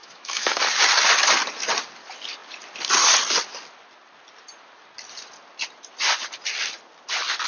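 Snow crunching under snowshoes and gear rustling and scraping on a plastic sled as it is unpacked: a long crunch about half a second in, another about two and a half seconds in, then shorter scuffs.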